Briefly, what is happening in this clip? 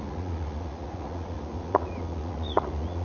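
Outdoor background of a steady low rumble, with a few faint, short, high bird chirps.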